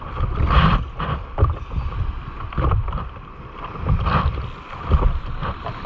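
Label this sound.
water lapping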